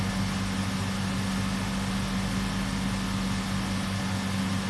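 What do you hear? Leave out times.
A steady low hum, one strong low tone with fainter tones above it, unchanging in pitch and level.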